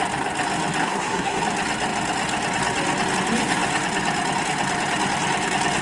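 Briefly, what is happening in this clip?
Hightex single-needle flatbed lockstitch sewing machine with wheel feed, needle feed and a driven roller foot, running steadily while stitching a shoe upper.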